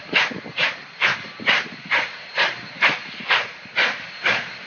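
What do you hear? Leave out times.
Union Pacific 844, a 4-8-4 Northern-type steam locomotive, chuffing steadily as it approaches.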